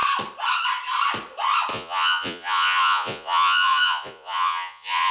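A person's voice giving loud, high-pitched cries, about nine in a row, each under a second long with short breaks between.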